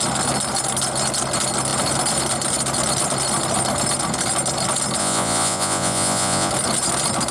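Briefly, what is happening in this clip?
Micro Drill auger rig's engine running steadily under load while its solid-stem auger turns in the hole, with grinding and rattling from the drill string.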